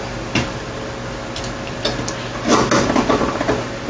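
Light clicks and taps of small metal hardware, T-slot nuts and screws, being handled against a wooden tabletop, with a louder cluster of clicks a little under three seconds in.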